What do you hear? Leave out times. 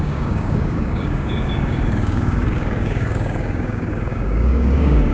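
Road traffic noise heard from a two-wheeler at a junction.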